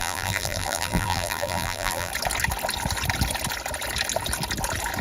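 Water from a small trailside spring trickling into a shallow pool, a steady faint trickle dotted with tiny drips.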